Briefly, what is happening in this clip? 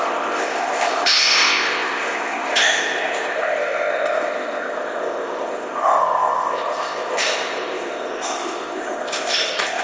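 Plate-loaded weight machine clanking during repetitions: sharp metal clinks and knocks at irregular intervals, a few louder than the rest, over steady gym background noise.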